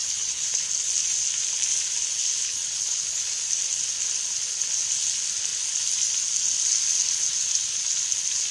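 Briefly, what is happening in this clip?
Bacon sizzling in a cast-iron Dutch oven over a wood campfire: a steady hiss with a few faint crackles from the fire.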